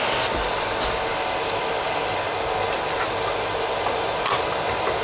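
Kingroon 3D printer running: a steady low whir from its fans, with faint steady tones over it. One sharp click comes about four seconds in.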